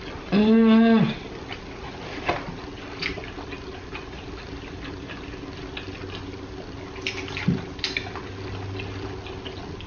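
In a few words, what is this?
eating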